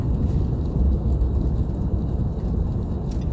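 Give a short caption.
Car driving on snow-covered road, heard from inside the cabin: a steady low rumble of engine and tyres, with a few faint clicks.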